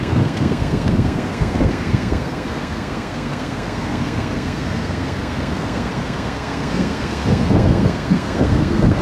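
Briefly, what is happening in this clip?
Wind buffeting the microphone over a steady low roar, with passing road traffic.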